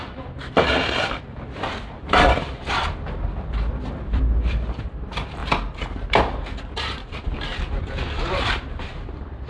kleine stadtbaustelle im fussgängerzentrum, morgens
soundmap nrw:
topographic field recordings, social ambiences
mittelstrasse, fussgängerzone